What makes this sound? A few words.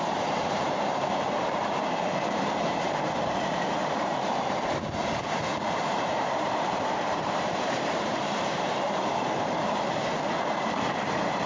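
freight train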